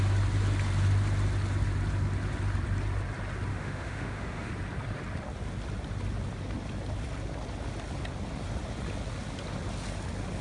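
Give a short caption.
A boat's engine hums steadily under way, with water rushing in the wake and wind on the microphone.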